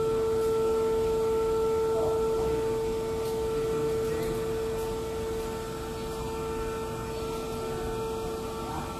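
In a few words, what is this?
vacuum cleaner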